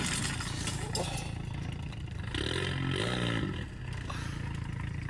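Lowered VW Golf GTI reversing down a steep driveway: its engine running while the rear end scrapes and grinds on the pavement. The sound swells twice, about two and a half seconds in and again near the end.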